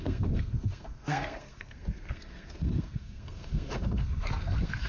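Wind buffeting the microphone as an uneven low rumble, with scattered knocks and handling noise.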